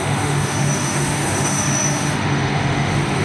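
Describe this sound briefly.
Steady hum and running noise of glass-engraving workshop machinery.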